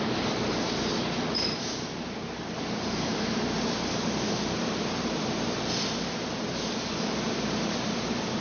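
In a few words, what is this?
machinery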